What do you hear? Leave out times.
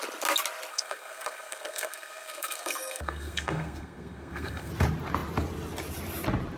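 Cardboard shipping box being opened by hand: scratching and picking at the packing tape, with cardboard rubbing and short taps.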